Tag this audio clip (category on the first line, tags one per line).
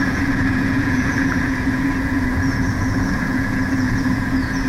Soundscapes > Nature
field-recording
artistic-intervention
soundscape
sound-installation
weather-data
modified-soundscape
raspberry-pi
data-to-sound
natural-soundscape
phenological-recording
Dendrophone
alice-holt-forest
nature